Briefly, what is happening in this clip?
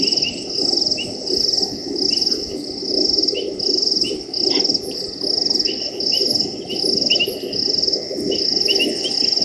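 Night chorus of frogs and insects: a steady, rapidly pulsing high chirring, with a lower fast trill that comes and goes, over a dense low drone.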